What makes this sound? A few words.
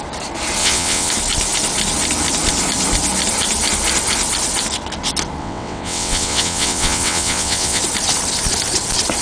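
sandpaper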